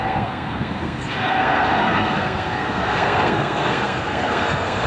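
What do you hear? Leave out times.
Airbus A320 airliner's jet engines on final approach.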